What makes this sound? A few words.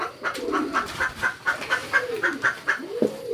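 chicken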